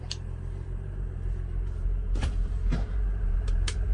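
Cummins 6.7-litre inline-six turbodiesel running steadily at idle, heard from inside the car's cabin, with a few light clicks and knocks over it.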